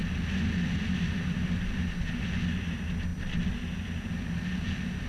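Wind buffeting the camera's microphone high on the top of a church tower: a steady, fluttering low rumble.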